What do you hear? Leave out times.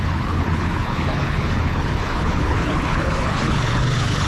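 City street traffic: cars passing with a steady low rumble.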